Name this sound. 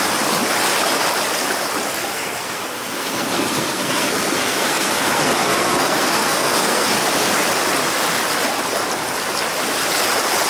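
ocean waves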